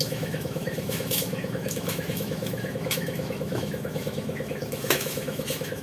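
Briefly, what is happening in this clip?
A knife cutting a cucumber and clinking against dishes.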